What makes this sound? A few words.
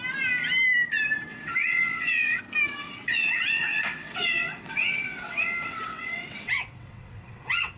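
cat and puppy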